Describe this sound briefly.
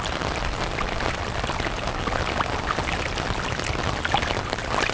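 Rain falling, with many separate drop hits over a steady hiss, slowly growing louder.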